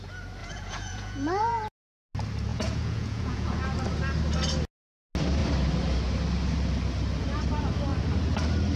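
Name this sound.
rooster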